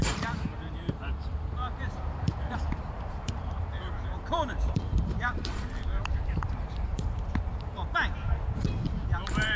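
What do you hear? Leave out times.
Footballs being kicked in shooting practice.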